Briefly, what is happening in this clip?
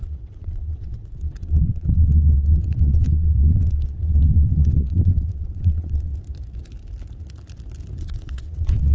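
A campfire of dry brush and sticks burning with scattered crackles, under loud rumbling wind noise on the microphone that rises and falls in gusts.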